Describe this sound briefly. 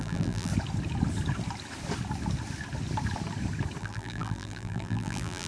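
Water lapping and sloshing irregularly against the hull of a small fishing boat, with scattered faint ticks.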